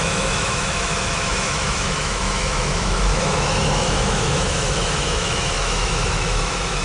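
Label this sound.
jet engine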